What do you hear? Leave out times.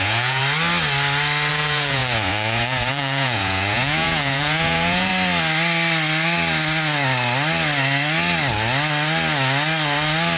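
Two-stroke chainsaw cutting into the base of a tree trunk, its engine speed repeatedly dipping and rising as the chain bites into the wood under load.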